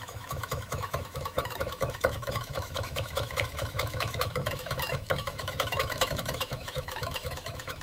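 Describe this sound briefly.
Wire balloon whisk beating egg yolk, Dijon mustard and salt in a ceramic bowl to dissolve the salt, the wires making faint rapid ticking against the bowl.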